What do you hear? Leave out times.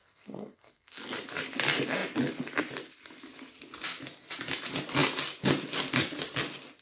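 A tightly wrapped parcel being cut open with a knife: its plastic and paper wrapping crinkles and tears in irregular bursts, stopping and starting as it is worked free.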